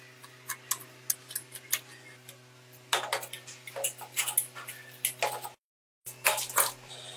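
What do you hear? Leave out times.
Vespa scooter engine parts handled and fitted by hand: irregular light metal clinks and taps as the clutch plates are set in place and the cylinder is slid over the piston onto its studs.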